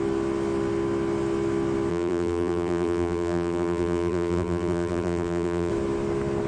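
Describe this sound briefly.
Speedboat engine running steadily at speed, towing, with water rushing in the wake.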